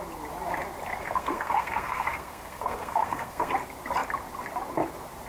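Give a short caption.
A hooked fish splashing at the surface as it is drawn into a landing net.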